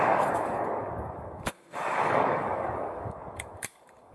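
Two shotgun shots about two seconds apart, each trailing off over a second or so. This is a report pair at sporting clays: the second clay is thrown at the sound of the first shot.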